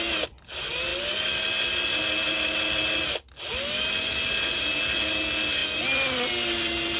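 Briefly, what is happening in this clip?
Cordless drill with a 3.2 mm bit drilling a hole into a small plastic toy part. After a few faint handling clicks.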